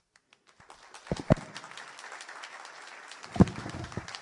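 Audience applauding, starting about half a second in, with a few loud thumps, the loudest near the middle.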